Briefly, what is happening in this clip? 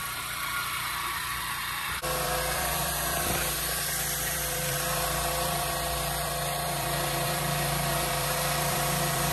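Pressure washer running, its wand spraying water over a golf cart's roof and windshield: a steady hiss of spray over a steady motor hum.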